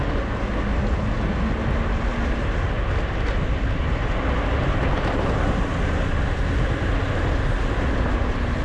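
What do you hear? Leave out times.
Steady, loud rumbling noise of wind buffeting the microphone.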